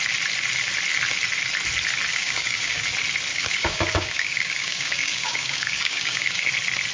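Battered redfish fillets shallow-frying in hot oil in a skillet: a steady sizzle and crackle, with a few brief knocks about three and a half seconds in.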